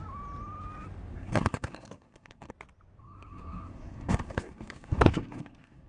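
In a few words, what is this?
camera handling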